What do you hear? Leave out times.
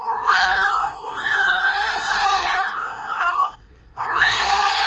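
Black-and-white tuxedo cat yowling: three long, wavering calls.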